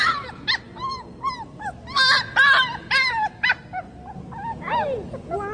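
Small puppy crying in a rapid run of short, high-pitched whimpers and yelps, about two or three a second, loudest in the middle and fading near the end.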